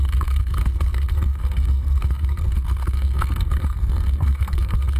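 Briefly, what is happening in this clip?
Steady low rumble of wind and riding noise on a moving camera's microphone along a rough dirt trail.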